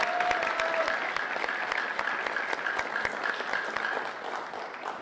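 Audience applauding, a dense run of many hands clapping that fades away near the end.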